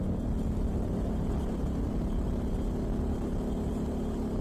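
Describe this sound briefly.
Briggs & Stratton LO206 single-cylinder four-stroke kart engine at racing speed, heard from on board. Its note rises and dips with the throttle through the corners, over loud wind rushing past the microphone.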